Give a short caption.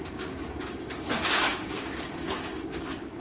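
Aluminium ladder knocking and clattering as it is handled and set against a boat hull.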